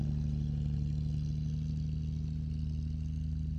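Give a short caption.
Corvair-conversion air-cooled flat-six aircraft engine of a homebuilt Saberwing running steadily at taxi power on its first taxi test, slowly getting fainter as the plane moves away.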